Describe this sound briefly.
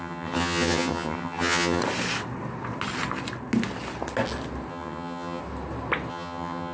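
Metal spoon stirring a rice and crab stick salad in a bowl: soft rustling and scraping of the grains, with scattered sharp clicks of the spoon against the bowl.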